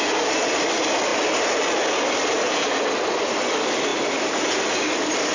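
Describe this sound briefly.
Freight train passing at speed.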